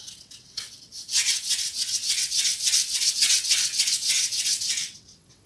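A small burnt contact from a Milwaukee chop saw's trigger switch is scrubbed back and forth in folded sandpaper. It makes a quick rasping rub of about five or six strokes a second, faint at first, then loud from about a second in until it stops shortly before the end. The contacts are being dressed because they are melted and pitted from overheating.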